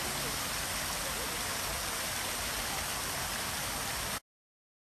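Steady rushing splash of fountain water. It cuts off abruptly about four seconds in.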